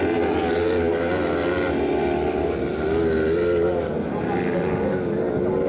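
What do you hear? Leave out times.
Several kart cross buggies with 500 cc motorcycle engines racing on a dirt track, engine notes overlapping and rising and falling over and over as the drivers lift off and accelerate through the corners.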